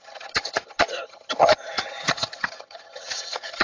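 Toy blister pack being pried and torn open by hand: the clear plastic bubble and cardboard backing crackle and snap in quick, irregular bursts.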